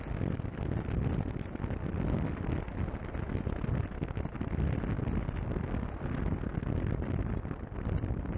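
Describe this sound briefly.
Steady wind rush on the microphone of a rider moving on a Zero SR/F electric motorcycle, mostly a low rumble, with no engine note from the electric bike.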